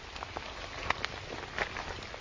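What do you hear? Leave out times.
Rain falling on wet leaf litter in woodland: a steady hiss with many scattered sharp drip ticks, and a few soft low thuds.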